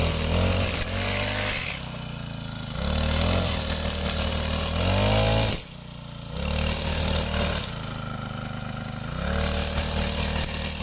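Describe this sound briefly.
Small four-stroke engine of a wheeled brush cutter running at high speed as its spinning head cuts through tall grass. The revs drop and climb back several times.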